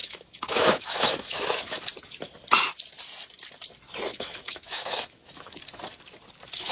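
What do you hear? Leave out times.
Close-up eating sounds: people chewing and slurping hot and sour sweet potato noodles and boiled eggs, in a string of separate bursts with short quiet gaps.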